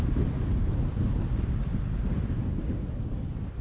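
Wind buffeting the camera microphone on a moving electric scooter: a churning low-pitched wind noise that eases slightly near the end. The noise comes from strong wind.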